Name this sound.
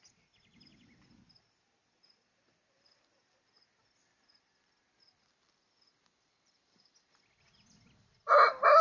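rooster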